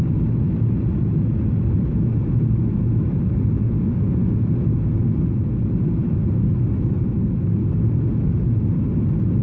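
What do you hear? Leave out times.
Steady low cabin noise of an airliner descending on approach with flaps extended: engine and airflow noise heard from a window seat over the wing. A brief faint click late on.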